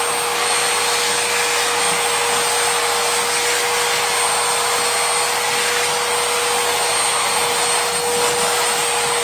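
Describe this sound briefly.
Vacuum cleaner running steadily, a constant rush of air with a steady whine, as its hose sucks up clumps of cut hair from a wooden floor.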